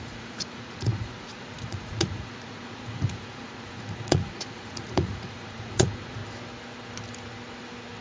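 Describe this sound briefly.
Plastic building bricks being handled and pressed together by hand.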